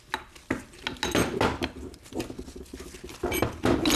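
Steel gearbox parts clinking and clanking as the second-speed gear and synchronizer ring are worked off a T5 five-speed's mainshaft by hand: a string of sharp metal knocks, the loudest just before the end with a short high ring.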